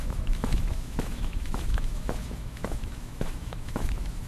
FX Footsteps Outside Pavement01
footstep, foot, shoe, foley, walk, walking, steps, step, footsteps, feet